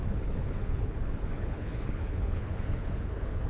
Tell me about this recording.
(binaural) a walk around the terminal. passing by caffees, bar, shops, gates, riding moving pathwalks.